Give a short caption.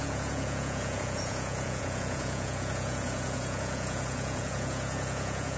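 Massey Ferguson 135 tractor engine running steadily under way, heard close from the driver's seat, with no change in engine speed.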